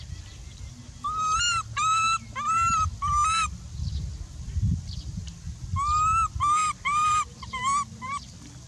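An animal calling in two quick series of short, arched, pitched calls, four and then five, about a second apart between the series, over a low rumble.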